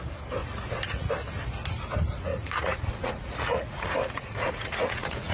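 A dog chewing and tearing the fibrous husk off a coconut. Short puffs of the dog's breath come about three times a second, with sharp crackling rips of the coir fibre now and then.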